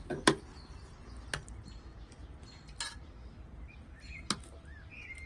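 About five sharp clinks of serving tongs and cutlery against ceramic plates as food is dished out, the loudest just under half a second in. Birds chirp faintly in the background.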